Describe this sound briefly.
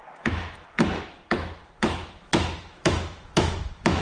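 Hammer driving nails into primed 1x4 pine door trim.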